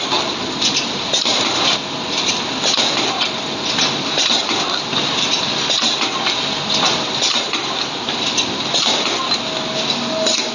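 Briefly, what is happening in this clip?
Horizontal flow wrap packaging machine and its cardboard-card dispenser running.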